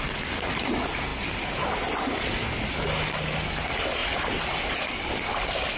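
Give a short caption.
Feet wading through shallow floodwater on a paved street, water sloshing and splashing with the steps, over the steady hiss of rain falling on the flooded road.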